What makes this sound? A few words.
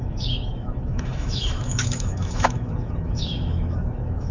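bird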